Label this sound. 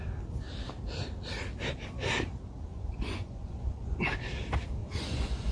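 breathing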